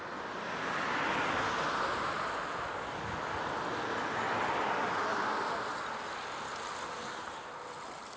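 Road traffic going by close at hand: the tyre and engine noise of passing cars swells twice, about one and a half seconds in and again about four and a half seconds in, then slowly fades.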